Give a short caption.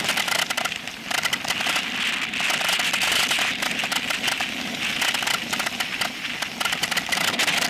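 Continuous crackling, rattling noise of a Specialized Epic Pro mountain bike descending a dirt singletrack at speed.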